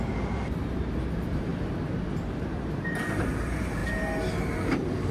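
Inside a Toei Oedo Line subway car: steady low rumble of the train as it comes into a station. About three seconds in a high hiss sets in as the doors open, with a few short beeping tones.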